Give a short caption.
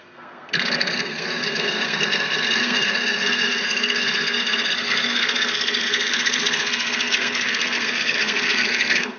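Woodworking power machinery running and cutting or abrading wood, a steady machine hum under a loud rasping hiss.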